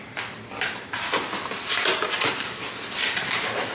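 Cardboard shipping box being handled and opened: irregular rustling, scraping and light knocks, with a few sharper clicks about two and three seconds in.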